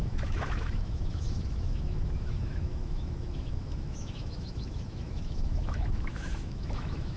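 Wind rumbling on the microphone, with several short splashes of shallow water, the clearest about half a second in and around six seconds in.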